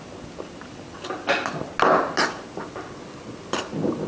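A small knife stirring wet cut beef in a bowl: scattered clicks and scrapes of the blade against the bowl, the loudest a sharp knock about two seconds in.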